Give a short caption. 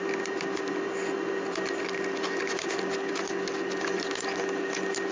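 Plastic trim panels of a Dell XPS laptop being pried and unclipped by hand: a run of small, irregular clicks and snaps, over a steady hum.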